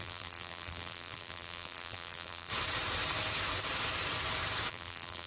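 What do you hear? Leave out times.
Chopped onions sizzling in hot oil in a stainless steel kadai as they are being browned.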